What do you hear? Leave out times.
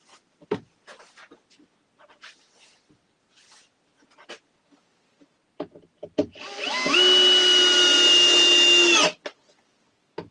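Power drill driving screws into wood in four runs. Each run spins up to a steady whine and stops abruptly, and faint clicks and knocks of handling come between them.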